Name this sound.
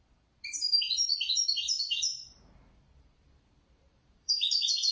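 goldfinch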